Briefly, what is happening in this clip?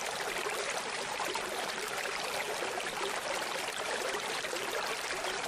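Steady rushing and trickling of running water, like a stream or brook, as an even bright hiss with almost no low rumble.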